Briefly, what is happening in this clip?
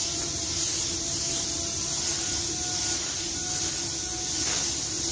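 Automotive paint spray gun spraying red basecoat onto a car bumper.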